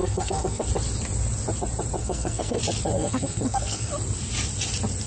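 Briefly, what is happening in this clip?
Flock of chickens clucking as they feed.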